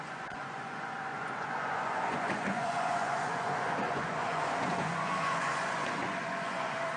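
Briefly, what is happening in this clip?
Road noise from a car driving across a bridge.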